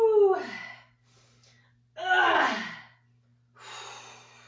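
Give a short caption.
A woman's voiced exhales of effort during a weighted squat: two sighs falling in pitch.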